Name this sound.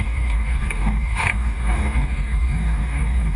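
SUV engine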